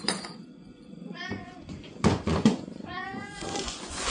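A young cat meowing twice, a short meow and then a longer one, with a few short thumps between them.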